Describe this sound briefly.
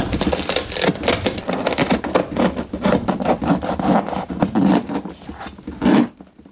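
Snips cutting apart a Nike LeBron 20 basketball shoe: irregular clicking cuts through the knit upper and padding, with crinkling and tearing of the fabric, pausing briefly a few times.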